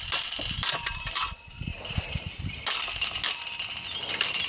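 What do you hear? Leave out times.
Metal striking galvanized chain-link fence hardware: a wooden-handled hand tool is used to knock the tension bar and bands at the post loose. The blows come as an irregular string of sharp clanks that ring, in bursts with two short pauses.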